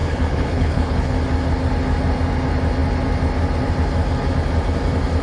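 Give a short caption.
EMD SD38-2 locomotive's 16-cylinder 645 diesel engine running steadily, a deep even drone with a low hum.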